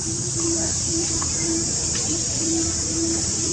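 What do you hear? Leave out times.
A steady, high-pitched chorus of insects buzzing.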